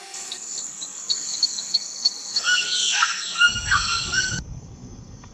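Rainforest birds calling over a steady high tone: first a string of short repeated chirps, then several birds calling together with rising and falling notes. A low rumble joins about three and a half seconds in, and the bird calls cut off suddenly soon after.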